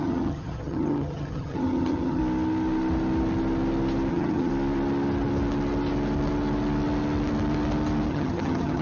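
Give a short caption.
Yamaha R15's single-cylinder four-stroke engine and loud exhaust running at steady high revs under way, the note held level.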